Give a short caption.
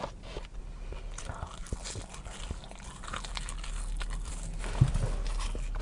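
Close-up chewing and crunching of McDonald's fast food.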